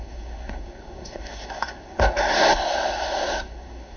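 An embroidery needle pulled through a stretched, painted art canvas, giving a sharp pop about two seconds in, then the thread drawn through the canvas with a rasping hiss for about a second and a half.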